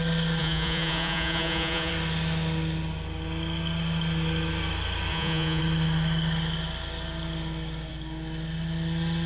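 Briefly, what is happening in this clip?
Toro GrandStand stand-on mower's engine running at a steady speed while mowing, growing louder and fainter by turns as the mower moves back and forth across the lawn.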